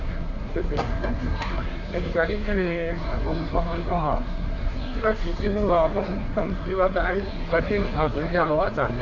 Taipei Main Station, Taiwan - waiting areas
Taiwan High Speed Rail, waiting areas, Sony PCM D50 + Soundman OKM II